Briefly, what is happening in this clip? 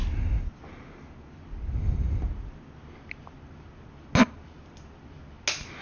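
A plastic spoon of salmon roe handled close to a condenser microphone: scattered small clicks and rustles.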